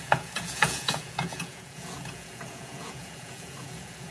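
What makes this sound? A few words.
handling noise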